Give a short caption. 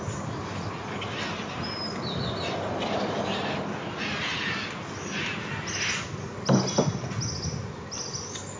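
Tropical rainforest ambience.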